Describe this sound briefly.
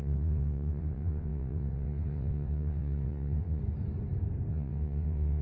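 A steady low rumble with a faint constant hum, without change.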